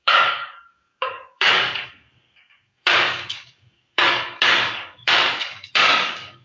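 A stone striking the glass funnel of a CRT picture tube, about eight sharp knocks at uneven intervals, each dying away with a short glassy ring, as the already vented tube's glass cracks.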